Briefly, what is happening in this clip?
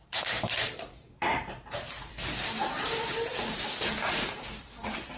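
Plastic water bottles knocking as they are handled.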